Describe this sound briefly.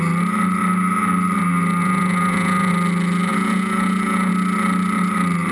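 Multirotor tricopter's electric motors and propellers, heard from its onboard camera, running with a steady buzzing whine whose pitch wavers slightly as the throttle changes.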